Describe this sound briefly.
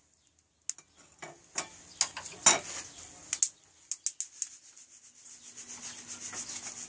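Freshly roasted coffee beans being tossed in a stainless steel mesh strainer to cool.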